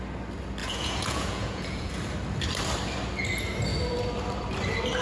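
Badminton rackets hitting a shuttlecock in a short rally: two sharp hits about a second and a half apart, echoing in a large indoor hall.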